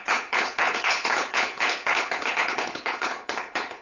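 Hand clapping from a small group, one pair of hands close and loud, at about four claps a second.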